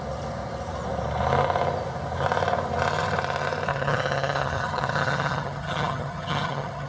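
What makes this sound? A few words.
truck engine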